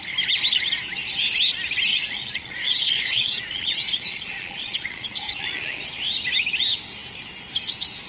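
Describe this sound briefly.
Many small birds chirping together in a dense, busy chatter of short, quick calls, with a steady high-pitched insect drone underneath.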